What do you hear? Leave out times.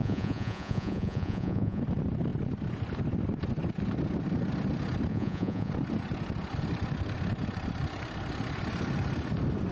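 Steady rumble of a car driving slowly, heard from the open car window, with wind buffeting the camcorder microphone.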